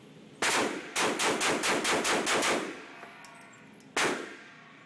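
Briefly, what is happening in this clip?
Semi-automatic handgun firing inside an indoor range: one shot.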